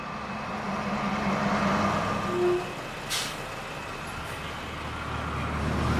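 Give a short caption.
City bus pulling up to a stop.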